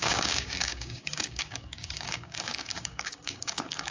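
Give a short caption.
Foil trading-card pack wrappers crinkling and tearing as packs are ripped open and the cards pulled out, in repeated rustling spells with a few sharp snaps.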